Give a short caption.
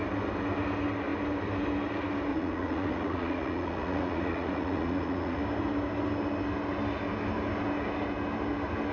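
Boeing 747-400's jet engines running steadily at idle on the ground: an even, unchanging noise with a constant tone through it.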